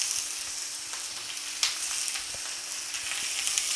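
Slices of precooked beef tongue frying in a nonstick pan: a steady, high-pitched sizzle and crackle of the hot fat, with one sharp click about two seconds in.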